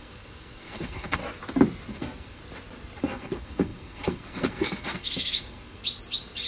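Birds chirping on the soundtrack of a TV squirrel video, in short high clusters, the strongest about five and a half seconds in. Between about a half and four and a half seconds in there is a run of short low sounds, the loudest near one and a half seconds in.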